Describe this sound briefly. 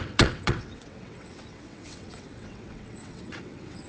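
Hammer driving nails into a window frame.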